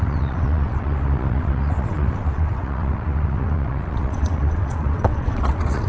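Steady low rumble, like wind on the microphone, with a run of light metallic jingling and clicks starting about four seconds in.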